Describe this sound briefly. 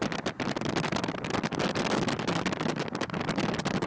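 Steady rush of wind and road noise from a car travelling at highway speed, with the wind buffeting the phone's microphone.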